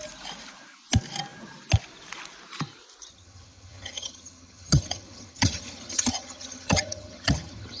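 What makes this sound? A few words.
digging tool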